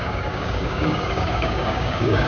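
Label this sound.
robot motor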